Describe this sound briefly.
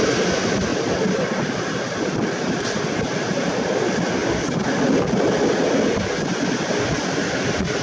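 Passenger train coach rolling along the track, heard at the coach window: a steady rush of wheel-on-rail and running noise, with a few faint clicks.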